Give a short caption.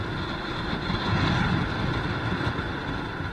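Harley-Davidson FXLRS motorcycle under way: its engine runs beneath wind and road noise rushing past the microphone.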